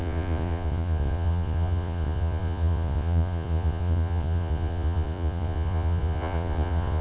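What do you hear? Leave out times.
Hankyu 1300 series electric train with Toyo IGBT VVVF inverter running at speed: a steady low rumble of wheels on rail with faint steady whining tones from the drive.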